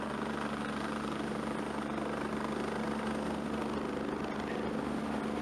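Helicopter running on the ground with its rotors turning: a steady engine and rotor noise with a constant low hum, growing slightly louder.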